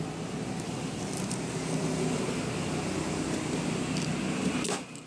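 Steady background noise, then one sharp click near the end, after which the noise drops away.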